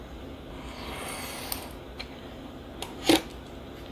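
A Venev diamond sharpening stone drawn lightly along a knife edge in a deburring stroke: a faint scrape about a second in. A sharp click follows a little after three seconds in.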